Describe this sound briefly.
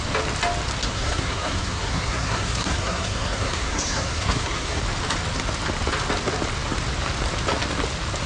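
Steady rain falling on wet fallen leaves and a water-filled birdbath, with scattered louder single drops tapping through it.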